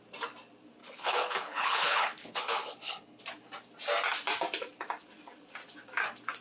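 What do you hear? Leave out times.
Food packages and boxes being handled and moved around in plastic baskets on a wire pantry shelf: irregular rustling, rattling and knocks.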